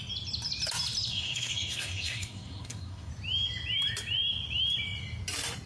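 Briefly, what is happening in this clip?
Songbirds singing.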